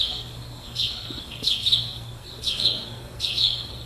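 High, short chirps repeated about once a second, each opening with a sharp click, over a steady low hum.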